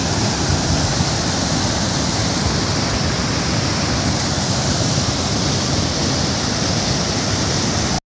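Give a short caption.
Mountain stream rushing and splashing over rocks.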